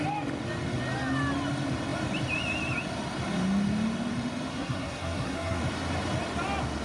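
Steady rushing of whitewater through a canoe slalom channel, with people's voices in the distance and a low steady hum underneath.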